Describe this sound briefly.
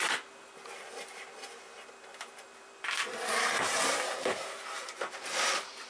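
Handling noise from the case of an RCA WT-509A picture tube tester on a workbench.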